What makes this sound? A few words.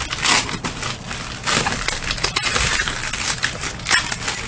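packaging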